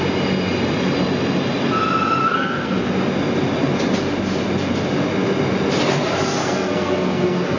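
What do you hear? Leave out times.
A container freight train's wagons rolling steadily past at close range, their wheels squealing in several sustained high tones that come and go over the continuous rumble.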